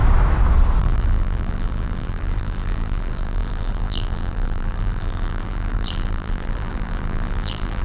Corso Roma, Serra De Conti AN, Italia - traffic and birds
ambience of the street, cars, ape piaggio, birds, swallows.
(Binaural: Dpa4060 into Shure FP24 into Sony PCM-D100)